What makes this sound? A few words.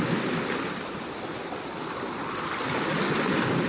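ocean waves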